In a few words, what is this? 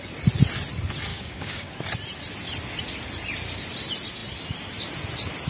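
spatula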